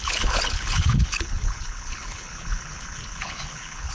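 Water lapping and trickling against a small boat's hull, with a low thump about a second in.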